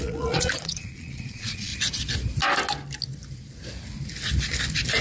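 Knife slicing raw wallago catfish into steaks over a pot of water, with small wet clicks and drips as pieces go into the water, and one sharp knock about two and a half seconds in.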